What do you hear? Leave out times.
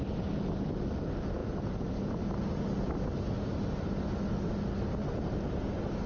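Speedboat outboard motor running steadily at speed, a constant hum under heavy wind buffeting on the microphone and the rush of water past the hull.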